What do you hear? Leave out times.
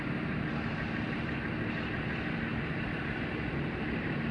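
NSW 44 class diesel locomotive with its ALCO 251 V12 engine idling at a standstill: a steady engine hum that holds level throughout, with a faint higher steady tone over it.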